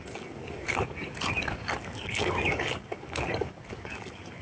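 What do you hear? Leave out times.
A person eating boiled fish and rice by hand, chewing close to the microphone: many short, irregular mouth clicks and smacks as he bites and chews.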